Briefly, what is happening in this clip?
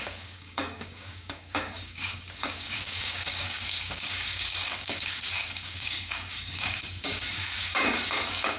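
Whole spices (dried red chillies, bay leaf and seeds) sizzling in a little hot oil in a stainless steel pan.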